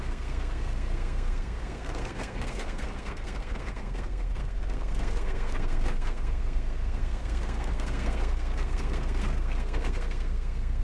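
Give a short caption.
Heavy rain drumming on a car's roof and windscreen, heard from inside the cabin, over a steady low rumble.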